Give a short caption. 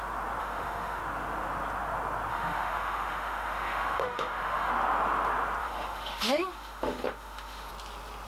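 Scattered sharp clicks and knocks from tools and a wooden moulding flask being handled, over a steady rushing background noise that swells and fades slowly.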